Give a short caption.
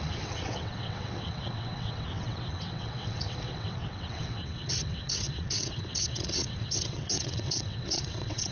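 Crickets chirping steadily in the dark, an even pulsing trill.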